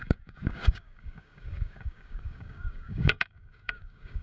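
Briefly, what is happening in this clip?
Action camera being jostled: scattered clicks and knocks over a low rumble.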